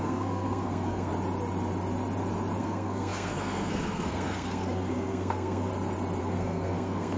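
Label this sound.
tamping machine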